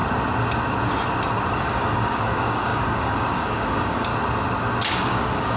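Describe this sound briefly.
Steady rushing hum of a glassblowing workshop's furnace and burners, with a few sharp clinks of metal hand tools against the glass and bench.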